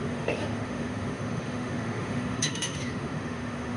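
Metal ladle clinking and scraping against a wok a few times, with a quick run of clinks about two seconds in, over a steady hiss from the stove and the simmering pan.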